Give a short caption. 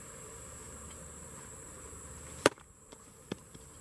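Baseball smacking into a catcher's mitt.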